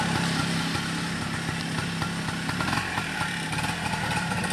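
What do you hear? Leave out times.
Trials motorcycle engine revving up and falling back in short throttle bursts, again and again, as it is ridden slowly over rocks and roots. In between it drops back near idle.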